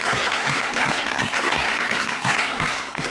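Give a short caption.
Audience applauding, many hands clapping together.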